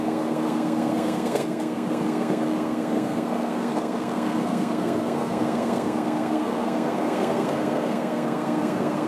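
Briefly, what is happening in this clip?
Inside a JR 115 series motor car running at a steady speed: the MT54 traction motors and gearing give a steady two-tone hum over the rumble of the wheels on the rail, with a few faint clicks.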